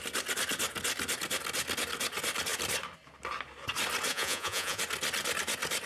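Raw potato being grated on a flat metal hand grater, a rasping scrape at each quick, even stroke, with a short pause a little past halfway.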